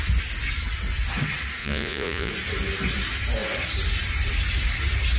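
Bathroom sink tap running, a steady hiss of water.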